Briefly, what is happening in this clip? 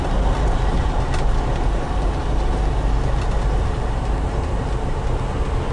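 Inside a semi-truck's cab while driving on a rough highway: the steady low rumble of the engine and tyres, with a few faint knocks and rattles.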